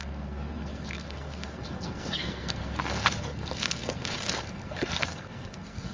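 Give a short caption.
Hands sloshing and squeezing soaked, crumbling sand-cement in a basin of water.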